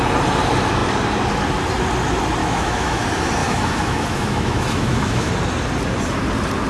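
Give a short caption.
Alstom Citadis 403 tram passing close.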